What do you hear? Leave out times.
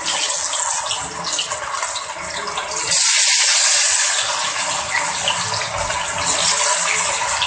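Masala-coated kilanga meen (whiting) pieces deep-frying in hot oil in a kadai: a steady hissing, crackling sizzle.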